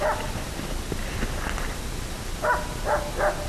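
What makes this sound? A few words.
dog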